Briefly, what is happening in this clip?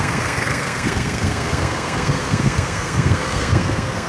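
Steady road traffic noise from vehicles idling and passing.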